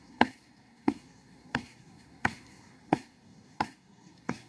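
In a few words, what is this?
wood chopping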